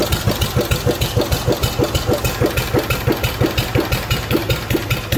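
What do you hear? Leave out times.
Clinton single-cylinder, air-cooled four-stroke gasoline engine idling with a slow, even beat of sharp exhaust pulses, running again after five years unused.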